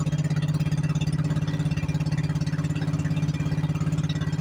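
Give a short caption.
Outrigger boat's engine running under way.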